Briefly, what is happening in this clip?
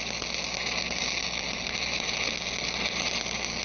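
Stick-welding arc of a 3/16-inch 7010 pipeliner rod running a downhill cap pass, held at a short arc: a steady, dense crackle and sizzle. Under it is the steady low hum of an engine-driven welding machine running.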